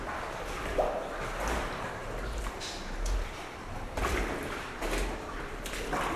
Lathuile, France - Walking in the mine
Walking into the Entrevernes mine, a very muddy place. It was a coalmine, but there's a ferriferous clay, so everything is red and so much dirty !